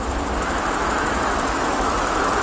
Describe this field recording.
Wind and cicadas on the top of Montemor-o-novo Convent, on a sunny summer afternoon. Stereo matched pair of primos 172 mics into a SD Mixpre6.